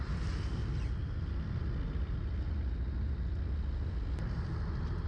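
Fishing boat's engine running with a steady low rumble. A short flat tone sounds near the end.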